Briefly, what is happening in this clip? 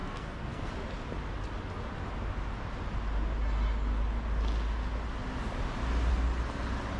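City street traffic: road vehicles running past.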